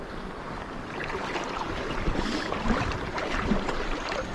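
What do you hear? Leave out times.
River water flowing steadily as a constant rush.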